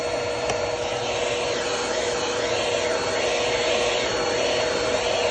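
Vacuum cleaner running steadily with a constant whine, its hose end drawn over a carpeted car floor mat.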